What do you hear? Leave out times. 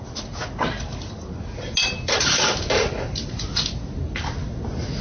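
Hand tools and metal parts clicking and clinking as a TCS-5000 chainsaw is taken apart on a workbench.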